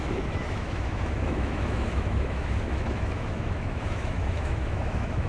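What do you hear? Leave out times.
Steady rush of choppy, fast-running sea water with wind buffeting the microphone, swelling and easing in waves, over a constant low rumble.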